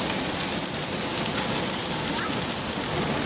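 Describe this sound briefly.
Steaks, sausages and vegetables sizzling on a gas grill: a steady hiss.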